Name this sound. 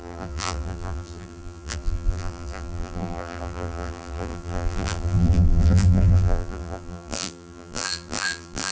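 gunshot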